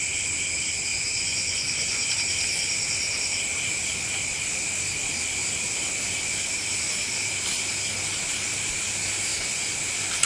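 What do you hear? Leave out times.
Night chorus of crickets and other insects.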